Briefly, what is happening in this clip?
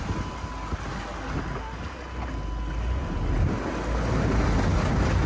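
Floodwater rushing and splashing along the side of a car as it drives through shallow water, with wind on the microphone and a low rumble underneath.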